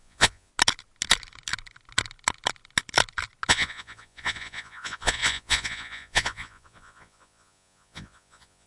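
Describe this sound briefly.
Underwater crunching and sharp clicking.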